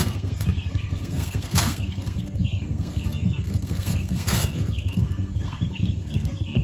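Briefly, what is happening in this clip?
A thin plastic bag crinkling and rustling as a bagged fish is set down on bags of ice in a cooler and pushed into place.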